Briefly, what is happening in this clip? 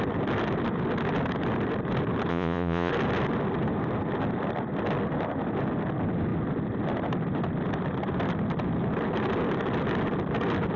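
Loud, steady wind noise buffeting the microphone of a camera on a bicycle descending a mountain road at speed.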